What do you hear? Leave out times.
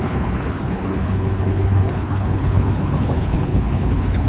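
Steady road traffic noise: cars running past on a street, a continuous rumbling hiss without any single standout event.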